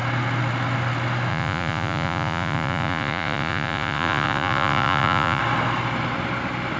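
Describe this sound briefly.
Diesel engines of a Komatsu PC80 excavator and the dump truck it is loading, running as a steady low drone.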